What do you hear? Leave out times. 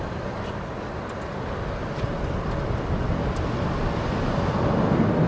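Four GEnx turbofan engines of a Boeing 747-8F freighter on final approach: a broad rumble with a steady whine, growing steadily louder as the aircraft comes closer.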